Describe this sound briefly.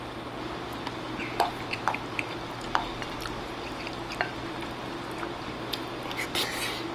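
Wooden spoon scraping and clinking against a ceramic bowl while eating: scattered light clinks, a few of them leaving the bowl ringing briefly, over a steady low hum.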